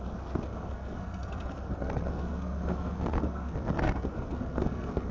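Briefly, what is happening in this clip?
Engine of a slow-moving road vehicle, heard from on board in town traffic: a steady low hum that swells and eases as it pulls away and slows.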